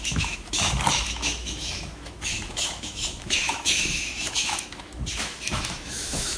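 Handling noise from a plastic action figure being moved about close to the microphone: irregular clicks, knocks and rustling.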